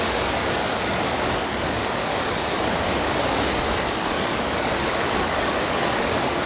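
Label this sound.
river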